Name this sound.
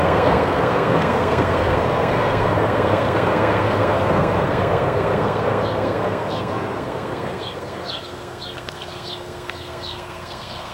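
freight train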